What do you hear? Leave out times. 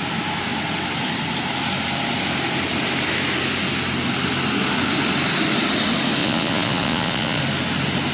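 Distant engine noise.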